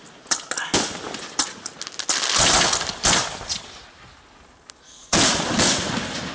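Aerial firework shells bursting in quick succession during a finale: sharp bangs, a quieter spell about four seconds in, then a sudden loud burst just after five seconds followed by a dense run of pops.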